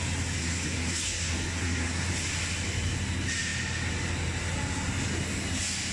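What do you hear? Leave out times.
Plastic-bottle production line running: blow-moulding machines and bottle conveyors give a loud, steady low hum with hiss.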